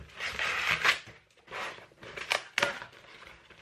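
A padded paper mailer envelope being torn open by hand: ripping and crinkling paper in several bursts, with two sharp tears a little after two and a half seconds in.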